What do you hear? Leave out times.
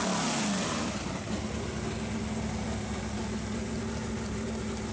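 Big-block Chevy V8 with a wild cam and open exhaust idling, blipped by hand at the carburetor's throttle linkage.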